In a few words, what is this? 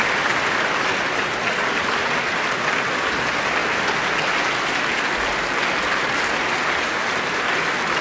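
audience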